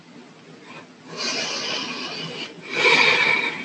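A woman breathing audibly through a yoga movement: about a second of near silence, then two long breaths, one after the other.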